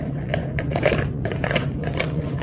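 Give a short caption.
A plastic pouch of Idahoan instant mashed potatoes crinkling and crackling as hands work at tearing it open. The crackles come irregularly throughout.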